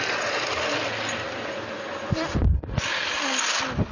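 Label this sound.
toy train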